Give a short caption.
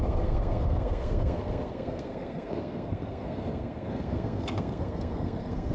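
Low rumbling wind noise on the microphone.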